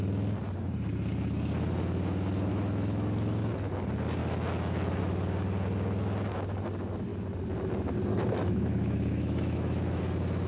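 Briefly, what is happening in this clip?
Cruiser motorcycle engine running steadily at road speed, heard from the rider's seat, with small swells as the throttle changes through the curves.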